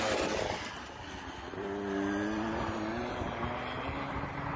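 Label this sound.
dirt bike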